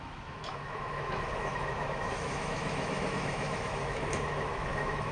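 Mill-drill spindle running steadily as a drill bit bores the tap-drill hole for a 3/8 coarse thread.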